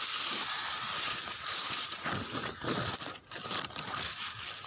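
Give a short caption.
Tomato leaves and stems rustling and brushing against the phone as it is pushed through dense tomato plants: an irregular crackling rustle that comes and goes, with short pauses.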